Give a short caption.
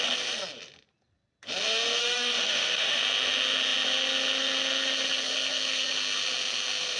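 Electric mixer grinder grinding white sesame seeds in its small jar. It runs in two bursts.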